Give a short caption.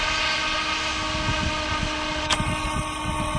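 Protos Max V2 radio-controlled helicopter flying overhead, its motor and rotor head giving a steady whine of several held tones.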